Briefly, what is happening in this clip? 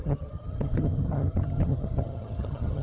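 Segway's electric motor whining, its pitch rising and falling with speed, under wind on the microphone and short knocks and rattles from the ride.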